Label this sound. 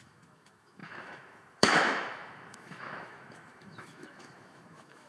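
shotgun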